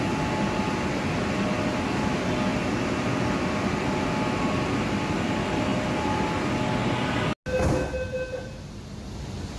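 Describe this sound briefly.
Kolkata Metro train's steady hum with faint whining tones.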